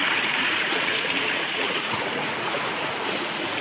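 Steady rushing of a rocky mountain stream, growing brighter and hissier about two seconds in.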